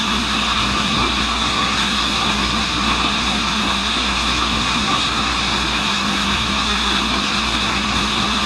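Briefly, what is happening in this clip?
An 80-year-old WW2-era tool and cutter grinder running steadily as a small carbide boring-bar cutter is ground against its coarse, low-concentration cup wheel. It makes an even hum with a higher whine above it.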